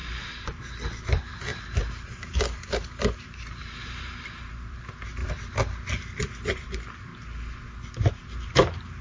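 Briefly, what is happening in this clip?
Fillet knife scoring a whole pompano in a crosshatch on a plastic cooler lid: the blade slices through the skin and clicks and scrapes against the lid. The strokes come in runs of short, sharp clicks with pauses between.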